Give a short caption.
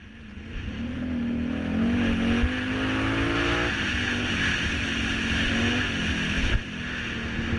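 Can-Am Renegade 800R quad's V-twin engine revving up and down hard as it is ridden over a rough dirt track.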